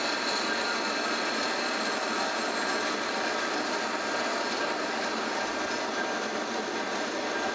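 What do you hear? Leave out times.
Marvel rolling bandsaw running under power feed, its blade steadily cutting through a thick bronze bushing tube: an even, continuous sawing noise with a high-pitched whine.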